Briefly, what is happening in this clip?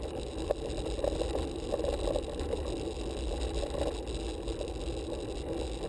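Steady, muffled rumble of a road bicycle riding uphill, heard through a handlebar-mounted camera: tyres on tarmac and road vibration, with air rushing over the microphone.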